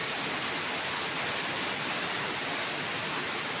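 A steady, even hiss with no pauses or changes.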